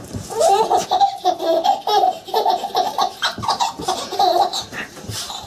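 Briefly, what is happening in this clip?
A baby laughing in long, repeated bouts of high-pitched giggles.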